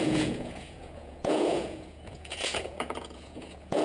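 Two loud gunshots, about one and a half seconds in and near the end, each with a short ringing tail, plus the fading tail of a shot fired just before. A few lighter clicks and knocks fall between them.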